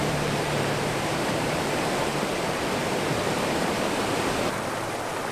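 Small mountain-creek waterfall rushing steadily into a pool, a dense hiss of falling water; the sound turns duller about four and a half seconds in.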